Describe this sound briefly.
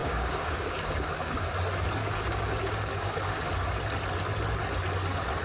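Shallow stream running over rocks, a steady rushing and trickling of water with a low rumble underneath.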